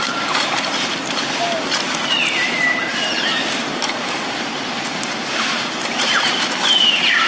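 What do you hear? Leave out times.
Outdoor ambience of leaves and stems rustling and crackling as a macaque strips and eats leaves from a plant.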